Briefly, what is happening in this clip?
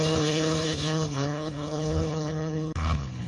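Off-road motorcycles racing past on a dirt track one after another, their engines revving up and falling back as they go through the gears.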